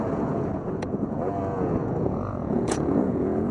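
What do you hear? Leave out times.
Off-road racing engine revving up and down over and over as it is ridden hard, with a few sharp clicks and knocks.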